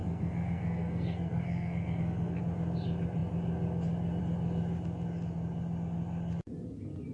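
Steady low rumble of distant engines with a constant hum under it and a few faint high chirps; it cuts out abruptly about six seconds in and comes back quieter.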